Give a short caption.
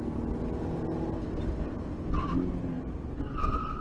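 Rally car engine heard from inside the cockpit, driven hard. The revs climb and drop back several times as it goes up and down the gears, with a few sharp knocks along the way.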